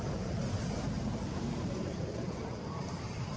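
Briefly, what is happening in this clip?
Steady low rumble of outdoor background noise, with no distinct animal calls standing out.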